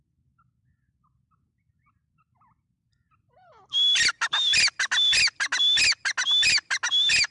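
Grey francolin calling. After about four seconds of near quiet with a few faint chirps, a loud, shrill call starts and repeats in quick phrases, each a high note followed by a fast run of sharp notes.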